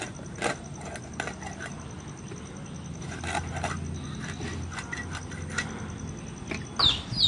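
Rohu fish being cut into pieces on a boti: scattered irregular knocks and crunches as the blade goes through flesh and bone. A chicken starts clucking near the end.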